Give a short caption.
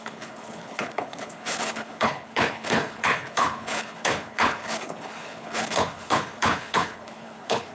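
Wood chisel being struck again and again as it cuts a hinge mortise deeper into a wooden door jamb.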